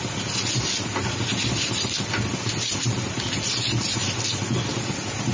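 Kitchen knife slicing through a raw onion held in the hand: a quick, irregular series of crisp little cuts, several a second.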